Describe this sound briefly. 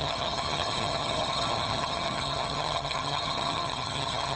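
Riding noise picked up by a bicycle-mounted camera: a steady rumble of tyres and wind.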